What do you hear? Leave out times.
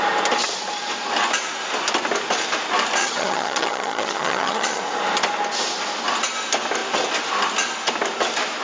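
Sheet-metal press shop noise: machinery running with a steady whine under it, and frequent, irregular metallic clanks and knocks as steel sheets are handled.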